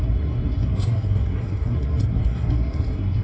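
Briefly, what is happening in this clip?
A steady low hum with a few light clinks of a metal fork against a plate.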